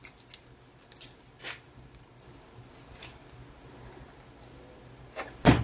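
Light metallic clicks and rattles of a stainless steel deployant (butterfly) clasp being handled and opened as a leather watch strap comes off the wrist, with one louder dull knock near the end.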